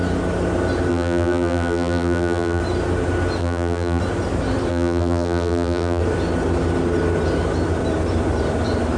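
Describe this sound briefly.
Steady low drone of a distant engine, with a pitched hum that slowly wavers and fades in and out. Faint high chirps repeat over it.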